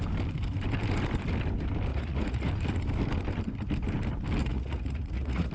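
Wheelchair rolling along a rough, uneven dirt path: a steady rumble broken by many small knocks and jolts, with wind on the microphone.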